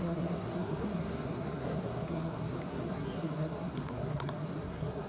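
Diesel engines of heavy goods trucks running steadily as they crawl along a winding hill road, a continuous low drone.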